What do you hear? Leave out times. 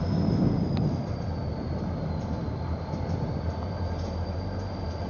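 Maryland Midland diesel freight locomotives running slowly toward the listener with a steady low engine rumble. A thin, high wheel squeal on the curve holds.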